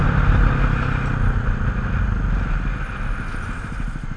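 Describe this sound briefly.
Honda Grom 125 cc single-cylinder motorcycles.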